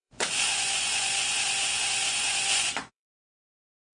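A sharp mechanical click, then a steady whirring hiss with a faint hum in it for about two and a half seconds, cut off by a second click.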